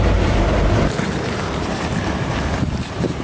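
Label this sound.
bus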